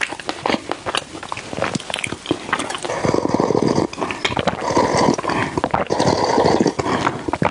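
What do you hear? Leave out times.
Close-miked chewing of crisp-crusted, chewy baked mochi bread, with small wet clicks and crackles.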